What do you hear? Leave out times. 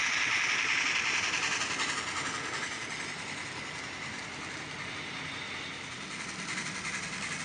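N scale model trains running: small locomotive motors whirring and wheels rolling over the track.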